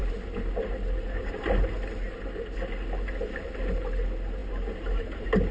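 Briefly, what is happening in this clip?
Wind of about 17–20 knots buffeting the microphone, over choppy water slapping against a boat's inflatable hull. A few sharper splashes or knocks stand out.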